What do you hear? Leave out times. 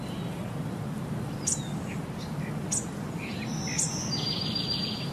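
Birdsong.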